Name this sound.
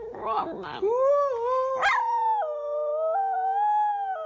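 dog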